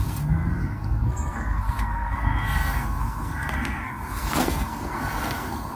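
A bird gives a couple of calls over steady background noise. About three-quarters of the way through there is a single short, sharp noise.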